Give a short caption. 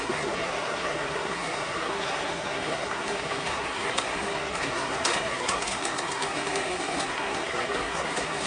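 A large vehicle's engine idling steadily.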